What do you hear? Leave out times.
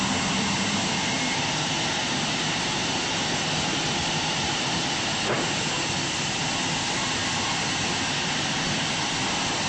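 Large vertical band saw running and ripping lengthwise through a thick timber slab: a loud, steady noise of blade and motor that does not let up.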